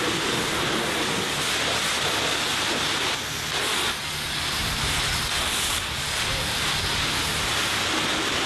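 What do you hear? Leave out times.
High-pressure water from a car-wash pressure wand spraying onto a car's painted body panels: a loud, steady hiss of water, with a low hum underneath.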